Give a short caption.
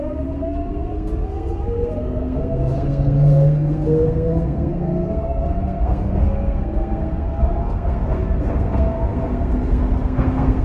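Hitachi GTO-VVVF inverter and traction motors of a Sotetsu 8000 series train accelerating.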